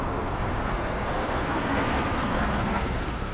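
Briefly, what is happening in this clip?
A Range Rover SUV drives over dirt ground.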